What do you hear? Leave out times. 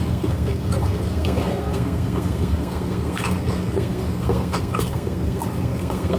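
Close-up chewing of a mouthful of toasted salami sandwich: irregular small crunches, clicks and wet mouth sounds, over a steady low hum.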